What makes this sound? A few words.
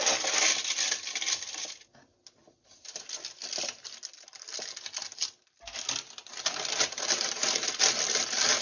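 paper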